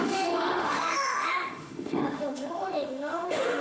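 Children's voices speaking, with a cough about two seconds in.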